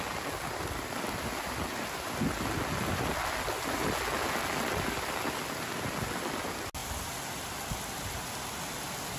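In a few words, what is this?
rain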